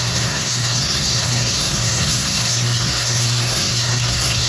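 Beaten eggs sizzling in hot oil in a nonstick frying pan, a steady even hiss, alongside sausage, onions and peppers frying in a second pan.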